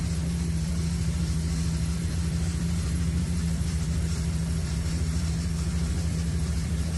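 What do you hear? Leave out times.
High-speed passenger ferry's engines running at cruising speed, heard on board as a loud, constant low drone that does not change.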